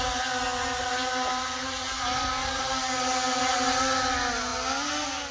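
GPS camera quadcopter drone with brushless motors flying close overhead: the steady buzzing whine of its spinning propellers. The pitch wavers slightly, then dips and the sound grows quieter near the end.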